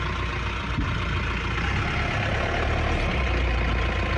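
Mahindra Bolero Camper pickup's four-cylinder diesel engine running at a low, steady idle as the truck creeps slowly through a dirt ditch, with a single low thump about a second in.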